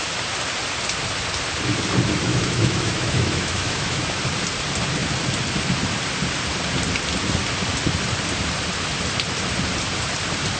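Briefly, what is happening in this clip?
Heavy tropical rain falling steadily on forest foliage, a dense hiss with scattered drop ticks.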